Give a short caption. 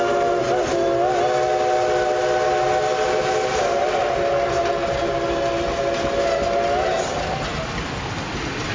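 Everett Railroad's 2-6-0 steam locomotive No. 11 running past with its train, with a loud rumble of the engine and wheels on the rails.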